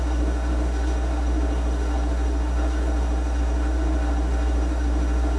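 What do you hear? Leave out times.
Loud, steady electrical mains hum on the sound feed.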